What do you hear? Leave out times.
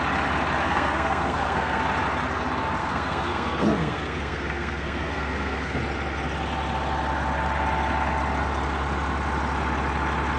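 Fire engine ladder truck's diesel engine idling steadily, a low, even rumble.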